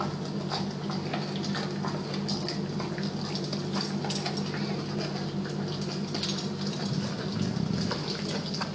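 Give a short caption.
American bulldog chewing a twirly bully stick: irregular small clicks and crunches of teeth working the chew, over a steady low hum.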